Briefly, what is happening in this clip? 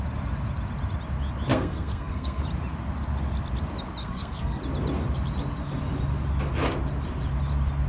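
Outdoor ambience at a pond: a steady low rumble.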